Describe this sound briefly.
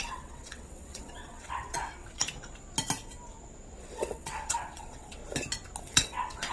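Metal forks and spoons clinking and scraping against ceramic plates during a meal: irregular sharp clicks, a few louder ones among them.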